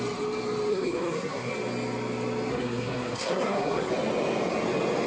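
Kirby upright vacuum cleaner running on carpet with a steady motor hum. A little past halfway there is a short click, and the sound turns rougher and slightly louder.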